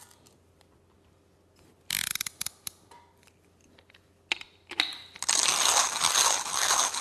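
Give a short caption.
Hand coffee grinder being cranked.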